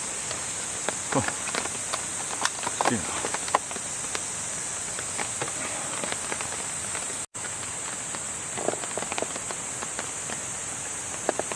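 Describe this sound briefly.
Steady high chorus of night insects, with scattered light clicks and taps of a plastic container being handled.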